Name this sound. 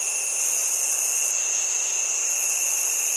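cricket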